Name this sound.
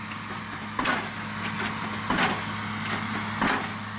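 pile driver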